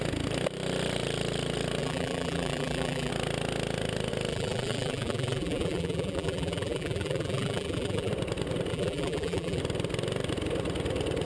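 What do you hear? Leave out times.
Racing go-kart's small engine running hard throughout, its pitch rising and falling as the kart laps the oval, with wind noise on the kart-mounted microphone.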